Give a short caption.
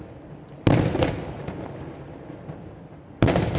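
Daytime fireworks.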